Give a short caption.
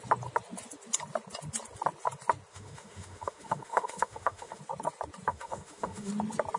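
Balloon whisk beaten fast by hand in a ceramic bowl.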